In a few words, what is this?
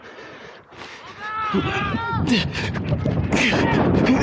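players shouting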